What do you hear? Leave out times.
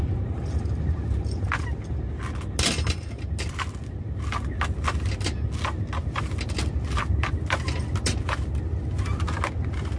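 Small boat's engine idling with a steady low rumble, overlaid by frequent irregular scrapes, clicks and knocks of gear being handled close by.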